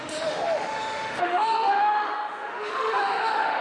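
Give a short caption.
Live gym audio of a basketball game: voices of players and spectators echoing in the hall, with a basketball bouncing on the hardwood.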